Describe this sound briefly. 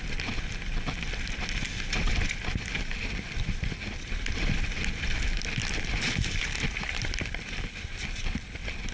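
Mountain bike riding fast down a rough, wet gravel trail, heard from a camera on the rider: a constant rush of tyre and wind noise broken by frequent knocks and rattles as the bike hits bumps, with a few heavier thumps.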